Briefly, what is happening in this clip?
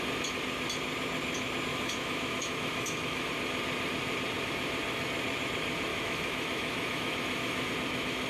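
Steady drone of ship engine-room machinery with constant humming tones.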